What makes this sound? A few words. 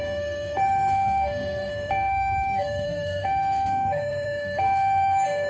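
crossing alarm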